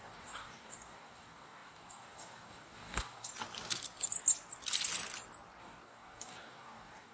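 Small woodland birds calling with short, high chirps. About halfway through there is a sharp knock, then a quick flurry of wing flutters and light taps as a blue tit lands on and moves about the log.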